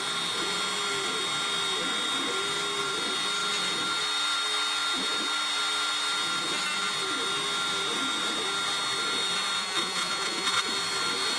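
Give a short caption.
Shapeoko CNC router milling wood: the spindle runs with a steady high whine while the stepper motors give lower tones beneath.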